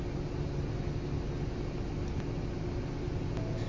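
Steady low hum inside a car's cabin with the vehicle idling, a faint steady tone running through it.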